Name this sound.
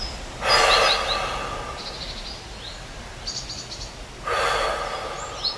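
breathing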